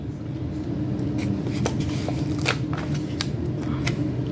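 Paper planner sticker being peeled off its backing sheet and handled: papery rustling with several sharp crinkles, over a steady low hum.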